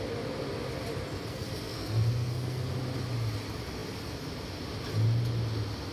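Open-backed songthaew (pickup-truck shared taxi) on the move, heard from its rear bench: steady engine, road and wind noise. A low hum swells and fades three times.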